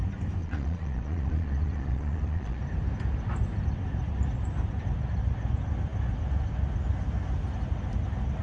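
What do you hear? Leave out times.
ALCO diesel locomotives running with a steady low rumble, a few faint clicks over it.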